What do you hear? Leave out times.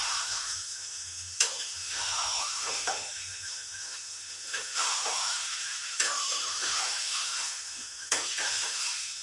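A spatula stirring and scraping chicken pieces in green masala around a frying pan.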